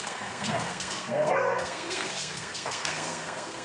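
Canister vacuum cleaner running steadily, with a dog giving a brief whine over it about one and a half seconds in.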